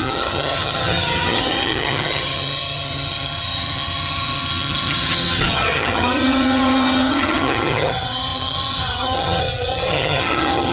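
Nitro-fuelled RC helicopter's glow engine and rotor in aerobatic flight. The engine note swings up and down, holds a steady high pitch for a few seconds, then dips sharply about halfway through and climbs again. A few low thumps are heard, the loudest at that dip.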